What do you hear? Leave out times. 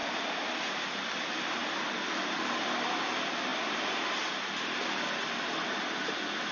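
Steady outdoor background hiss at an even level, with no distinct knocks, splashes or calls standing out.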